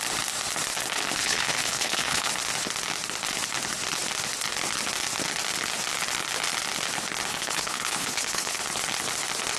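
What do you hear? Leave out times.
Ground firework fountain spraying with a steady rushing hiss, thick with dense crackling pops.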